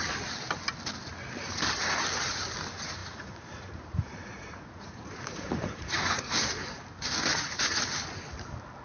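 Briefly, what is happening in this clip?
Clear plastic bin bags crinkling and clothes rustling as gloved hands rummage through a dumpster, with scattered sharp clicks and knocks.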